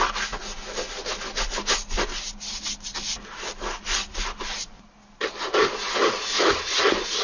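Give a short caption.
A small wooden-handled dauber brush scrubbing neutral leather cream into the smooth leather of a Red Wing boot in quick back-and-forth strokes.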